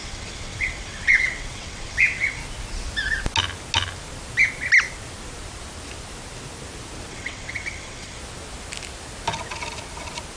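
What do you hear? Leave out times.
European bee-eaters calling: short calls, singly and in quick runs of three or four, scattered throughout.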